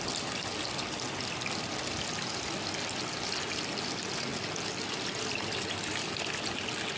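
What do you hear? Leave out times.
Water trickling and pouring steadily in a small homemade tabletop waterfall, running down over a Shiva lingam into cut plastic bottles.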